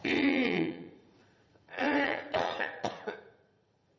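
A man clearing his throat and coughing in two bouts: a short one just after the start, then a longer, broken-up one about two seconds in.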